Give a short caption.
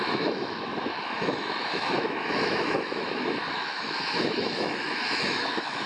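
Pilatus PC-12 NG's single Pratt & Whitney PT6A-67P turboprop engine running at taxi power, a steady turbine whine over propeller noise, as the aircraft taxis past.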